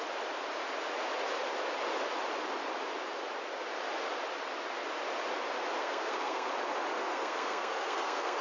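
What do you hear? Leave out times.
Rushing whoosh of a dense starling murmuration's wingbeats, a steady hiss that swells and eases several times as the flock wheels.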